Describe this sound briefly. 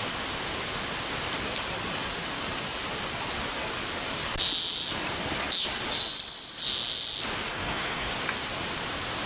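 Steady high-pitched chorus of calling insects.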